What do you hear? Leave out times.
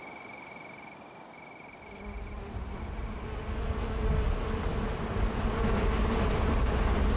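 Insects trilling.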